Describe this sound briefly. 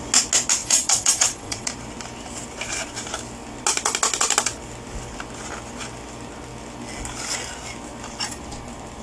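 Hard plastic toy makeup compact, strawberry-shaped, being handled and opened: sharp plastic clicks and fingernail taps in short clusters.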